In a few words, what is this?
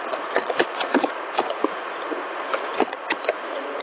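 keyboard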